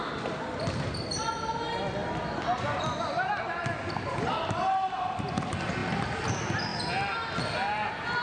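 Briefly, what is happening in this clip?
Basketball being dribbled on a hardwood gym floor during a youth game, with sneakers squeaking and players and onlookers calling out, all echoing in the large gym.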